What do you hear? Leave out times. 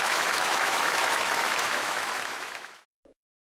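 Seated audience applauding.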